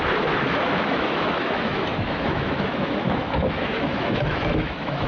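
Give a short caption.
Water rushing along the hull of a National 18 sailing dinghy under way.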